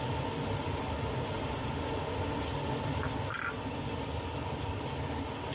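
Chicken and carrots sizzling gently in a frying pan over a gas burner, over a steady low hum. About three seconds in, a silicone spatula stirs them with a couple of light clicks against the pan.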